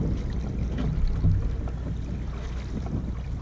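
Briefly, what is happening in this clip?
Wind rumbling on the microphone over water swishing along the hull of a Yamaha 24 sailboat moving slowly under sail.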